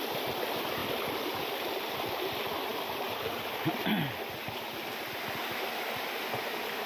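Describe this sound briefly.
Small waterfall pouring over rocks, heard close up.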